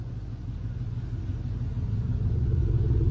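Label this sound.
car engine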